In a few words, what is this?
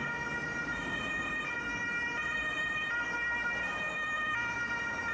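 ambulance siren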